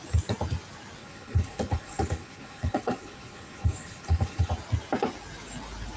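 Computer mouse buttons clicking, faint and irregular, some clicks in quick pairs, as colours are picked and filled in a paint program.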